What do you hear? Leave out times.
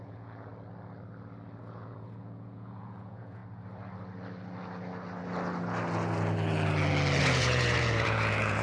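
Three low flybys by Rolls-Royce Merlin V12–engined fighters, a Hawker Hurricane and Supermarine Spitfires: the engine sound swells as each plane approaches and drops in pitch as it passes.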